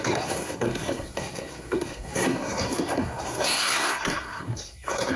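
Fabric rustling and sliding as a cotton apron is pulled and handled at a sewing machine, with a sharp click at the very start and a few fainter clicks later.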